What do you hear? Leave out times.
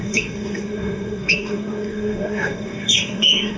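A chick peeping from inside a pipped chicken egg: about six short, high peeps, each sliding down in pitch, spaced irregularly. A faint, steady low hum runs underneath.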